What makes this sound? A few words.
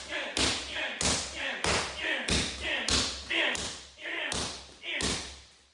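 pad strikes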